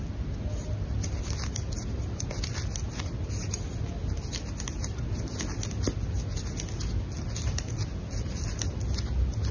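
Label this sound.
knitting needles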